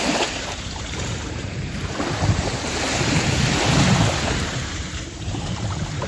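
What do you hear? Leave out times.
Small sea waves washing up on a sandy beach.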